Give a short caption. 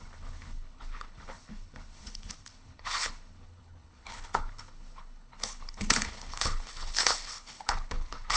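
Foil hockey card packs being torn open by hand, a dense run of crackling tears and crinkles as the wrappers are ripped and pulled off the cards.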